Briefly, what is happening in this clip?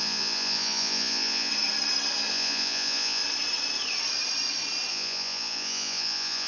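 Small electric motors and rotor blades of a 9053 remote-control helicopter running in flight.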